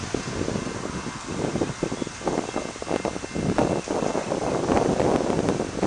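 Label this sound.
wind noise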